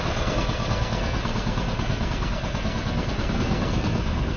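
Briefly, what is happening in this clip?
Outrigger boat's inboard engine running steadily at cruising speed, a loud rapid chugging.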